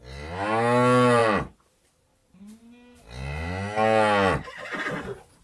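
Cow mooing: two long, loud moos that rise and then fall in pitch, with a short, quieter low call between them.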